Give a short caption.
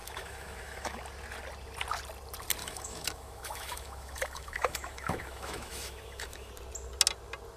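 Small water splashes and scattered clicks and knocks against a canoe as a small hooked panfish is brought up beside the boat and handled, over a steady low hum.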